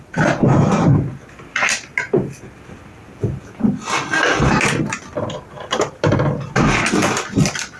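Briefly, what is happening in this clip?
Irregular knocks, clatters and rustles of small objects being handled and rummaged through in a small wooden box on a desk.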